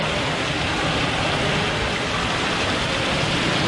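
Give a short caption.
Ornamental fountain water spilling over the rim of its basin into the pool below: a steady splashing hiss.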